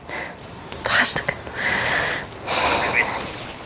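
Whispered speech: a voice whispering the name Rania in several short breathy bursts.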